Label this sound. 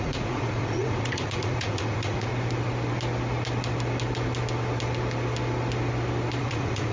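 phone typing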